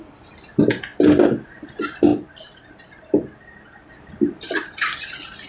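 Stiff foam packing blocks being pulled out of a hard case's cut foam insert and handled: a series of short squeaks, rubs and soft knocks, then a longer scraping rub near the end.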